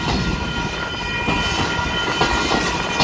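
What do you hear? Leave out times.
Freight cars of a long train rolling past close by: a steady rumble of steel wheels on the rails, with clickety-clack and rattle from the cars.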